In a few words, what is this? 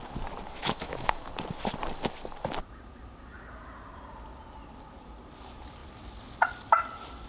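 wild turkey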